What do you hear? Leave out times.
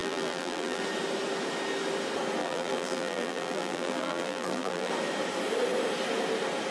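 Car assembly plant ambience.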